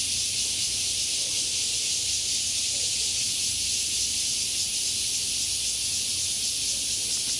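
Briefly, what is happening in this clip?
A dense chorus of insects in forest: a continuous high, even hiss that holds at one level throughout.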